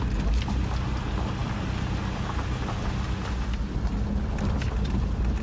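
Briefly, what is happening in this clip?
Toyota 4Runner creeping along a gravel dirt road, heard from inside the cabin: a steady low rumble of engine and tyres, peppered with many small clicks and crackles of gravel under the tyres.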